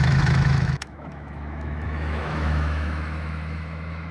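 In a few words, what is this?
motorcycle engine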